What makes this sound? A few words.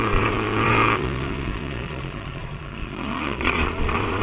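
dirt bike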